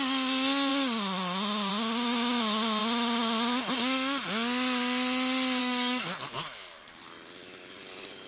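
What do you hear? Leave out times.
Chainsaw cutting into a big tree trunk at full throttle.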